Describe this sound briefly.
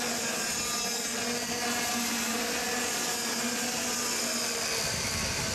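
Several 60cc two-stroke kart engines buzzing at high revs as the karts race past, a steady high-pitched whine.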